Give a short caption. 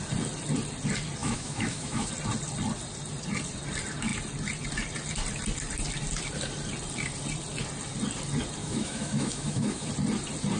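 Kitchen faucet running water into a stainless steel sink over whole black bass.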